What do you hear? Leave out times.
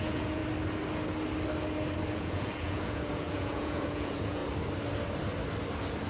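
Freight train of grain hopper cars rolling steadily past, steel wheels on rail. A faint drawn-out whine runs under the rumble.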